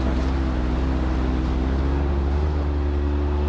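Can-Am Maverick X3 X RS's turbocharged three-cylinder engine running at steady, moderate revs, pitch drifting slightly up and down, over a hiss of water and wind noise as the machine drives along a flooded trail.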